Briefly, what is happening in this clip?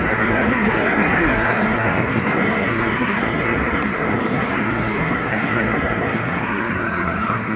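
Subway train running through a tunnel, heard from inside the car: a steady, loud rumble of wheels on rail with faint high squeals and a whine that glides in pitch.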